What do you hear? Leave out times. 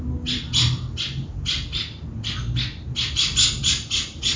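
Eurasian tree sparrow giving short, high-pitched chirps while being hand-fed.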